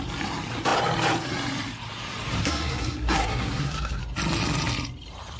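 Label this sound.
lion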